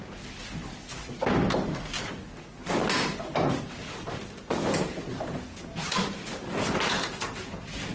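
Wooden wardrobe doors being opened and shut, a series of separate knocks and bangs, the loudest about a second in.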